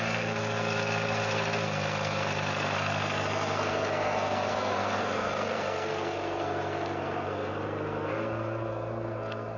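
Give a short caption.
GAZ-69 off-roader's four-cylinder petrol engine working on a steep grassy slope, its revs rising and falling.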